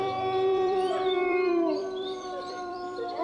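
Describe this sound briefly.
Several canines howling together in long, held notes.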